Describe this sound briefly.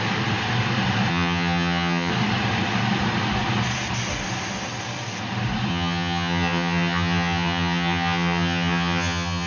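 Spray-booth extractor fan running steadily with a low hum, under the hiss of an airbrush spraying a mist coat of acrylic primer.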